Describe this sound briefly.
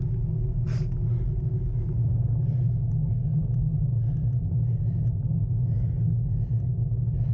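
Steady wind and road rumble on a bicycle-mounted camera riding at speed, a loud, even low rumble.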